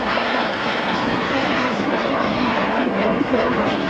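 Steady jet engine noise from a formation of military jets flying a display pass.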